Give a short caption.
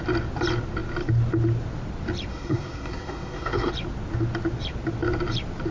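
House sparrows pecking and cracking sunflower seeds on a wooden platform feeder.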